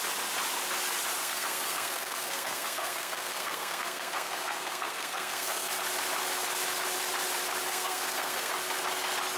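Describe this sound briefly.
Old wooden threshing machine running under load: a steady mechanical hum with a fast, even rattle while grain is threshed out.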